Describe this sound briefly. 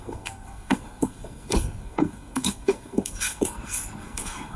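Screwdriver turning the bolt on a motorcycle battery's negative terminal to fix a charger cable's ring terminal: irregular light metal clicks and ticks.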